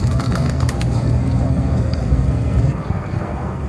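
Indistinct voices of people milling about, with a steady low rumble underneath and a few faint clicks in the first second.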